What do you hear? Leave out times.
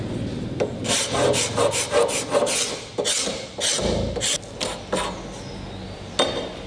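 Hand-held metal scraper scraping old dried PVA wood glue off a wooden bed rail around its square pegs, in runs of short rasping strokes with brief pauses. The old glue is being cleared because dried PVA glue will not bond to new glue.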